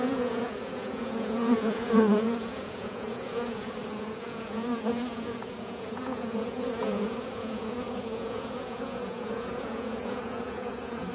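Honeybees buzzing around an opened hive during an inspection: a steady, slightly wavering hum, over a constant high-pitched hiss.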